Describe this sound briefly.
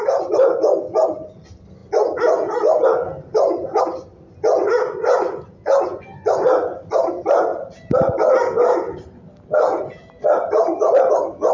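Shelter dogs barking in quick runs of several barks each, with short breaks between the runs.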